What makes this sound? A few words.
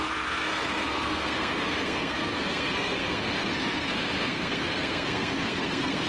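freight train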